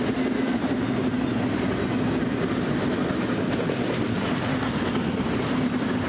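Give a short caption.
Double-stack intermodal freight train's well cars rolling past at close range: a steady, loud noise of steel wheels running on the rails, with a constant low hum underneath.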